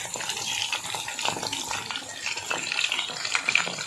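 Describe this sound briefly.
Chicken wings deep-frying in hot oil in an aluminium pan.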